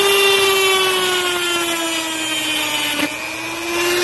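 Handheld rotary tool with a thin cut-off wheel running at high speed, cutting a 6.5-pound Wolff trigger spring to length. It gives a steady whine whose pitch slowly sags as the wheel bears on the steel coils, then picks back up with a brief break about three seconds in.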